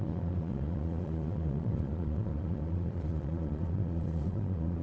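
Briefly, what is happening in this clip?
Interior cab noise of a VW T4 van driving.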